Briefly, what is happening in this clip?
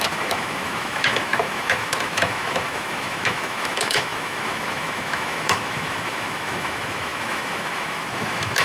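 Light metallic clicks and ticks, irregular and spread throughout, of a small hand tool and fingers working the nut and bolt on a battery terminal as the connection is tightened.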